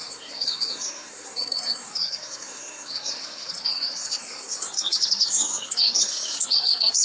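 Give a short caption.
Birds chirping and singing, with many high chirps and rapid trills following one another over a faint steady hiss.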